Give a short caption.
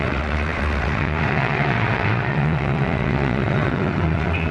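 Engines of 1950s American convertibles running as the cars pull away slowly one after another, a steady low rumble, with car horns tooting.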